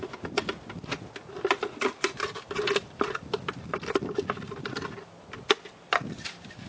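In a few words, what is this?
handling noise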